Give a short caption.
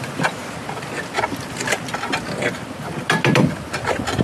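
Rustling and shuffling handling noise broken by sharp clicks or knocks.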